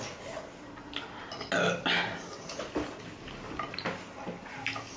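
A woman burps briefly about two seconds in, with a few light clicks of a metal fork against a plate around it.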